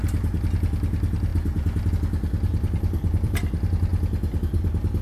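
Honda Foreman 450 ATV's single-cylinder engine idling steadily with an even, rapid pulse.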